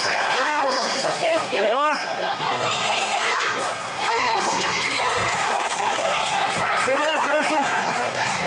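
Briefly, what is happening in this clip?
Basketball game sounds on a hardwood gym floor: a ball bouncing and players running, with many overlapping voices of players and spectators calling out.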